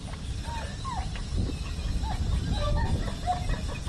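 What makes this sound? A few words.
training signal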